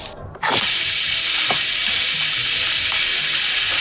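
A faint, steady hiss with a few light ticks, starting abruptly with a click about a second in.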